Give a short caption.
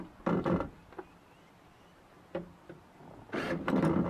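DeWalt cordless drill/driver spinning in several short bursts as it backs out the quarter-inch screws holding a door speaker, with clicks and knocks of handling between the bursts.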